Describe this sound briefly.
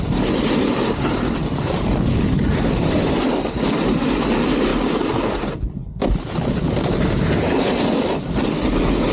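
A snowboard carving fast down a groomed piste: the board scrapes steadily on the snow, mixed with wind rushing over the camera microphone.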